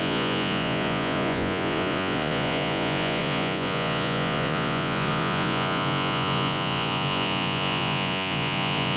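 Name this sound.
truck engine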